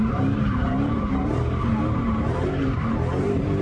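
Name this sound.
car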